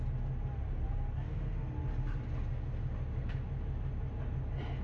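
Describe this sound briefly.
VDL DB300 double-deck bus with a Cummins ISBe 6.7-litre six-cylinder diesel and Voith DIWA automatic gearbox.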